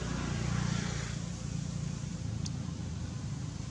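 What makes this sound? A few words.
traffic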